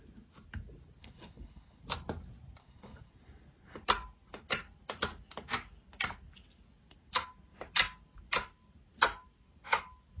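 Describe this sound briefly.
Glossy glue slime being poked and pressed with fingers, giving sharp clicking pops.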